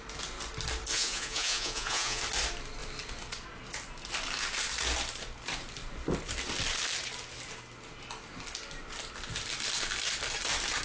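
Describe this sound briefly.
Red foil Panini Donruss Soccer card packs torn open and their wrappers crinkled as the cards are pulled out: clusters of sharp crackling with quieter stretches in between.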